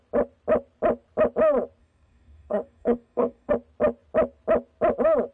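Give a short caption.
Male barred owl hooting in five quick bouts.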